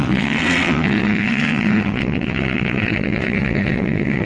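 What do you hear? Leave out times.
Racing powerboat's engine running hard at speed, its note dipping and climbing again several times.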